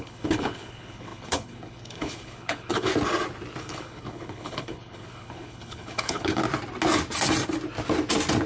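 Cardboard toy packaging being handled: rustling, tapping and scraping of the box and its punch-out door pieces, with scattered sharp clicks. The handling gets louder and busier about two-thirds of the way in.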